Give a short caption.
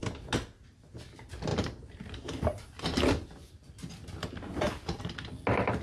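Whirlpool dishwasher running its wash.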